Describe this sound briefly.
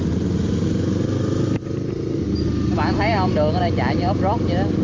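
Yamaha R15 v3's 155 cc single-cylinder engine running steadily at road speed, heard from on the bike.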